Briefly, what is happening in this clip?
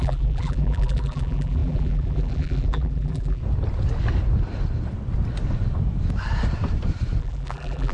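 Wind buffeting the microphone on an open boat at sea, a steady rumble, with short strained grunts from an angler pulling against a heavy fish at a few points.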